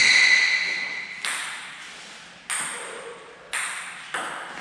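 Table tennis ball bouncing, about five sharp clicks at uneven intervals. Each click rings on and dies away over about a second in the hall.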